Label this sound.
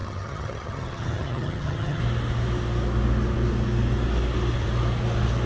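engine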